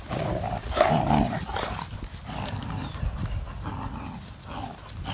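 Great Danes, a grown dog and a puppy, tugging a costume in a plastic bag back and forth between them: dog noises mixed with the plastic crinkling and rustling as it is pulled.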